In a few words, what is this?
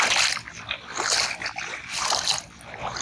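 wading water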